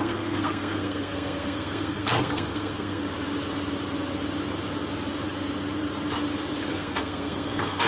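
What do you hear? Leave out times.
A steady engine-like drone.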